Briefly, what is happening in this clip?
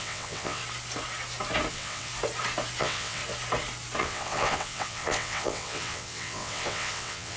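Paint stir stick stirring primer in a plastic bucket, scraping and lightly clicking against the sides at an irregular pace, as distilled water is mixed into the water-based primer to thin it. A steady low hum runs underneath.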